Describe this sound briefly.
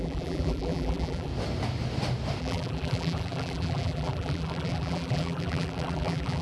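Train running across a steel truss railway bridge, heard at an open carriage door: a loud, steady rumble with the clatter of wheels over the rails.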